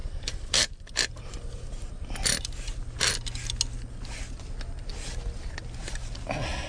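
Steel trap chain and rebar stakes clinking and rattling as a gloved hand works a beaver trap into place, with a few sharper metal clanks over a steady low rumble.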